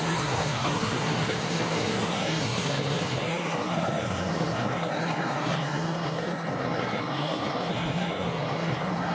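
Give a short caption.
Tank driving past.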